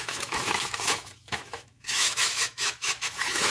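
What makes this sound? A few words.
hammer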